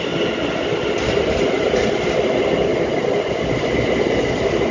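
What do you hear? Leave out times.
London Overground Class 710 (Bombardier Aventra) electric multiple unit pulling out of the station past the listener, its traction motors giving a steady high whine over the rumble of the wheels.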